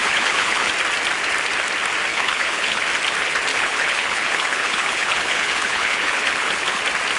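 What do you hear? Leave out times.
Large theatre audience applauding, a dense, steady clapping of many hands.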